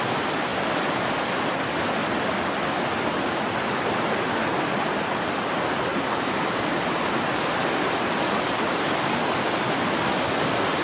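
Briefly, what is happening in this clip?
Fast mountain river rushing through whitewater rapids, a steady full rush of water.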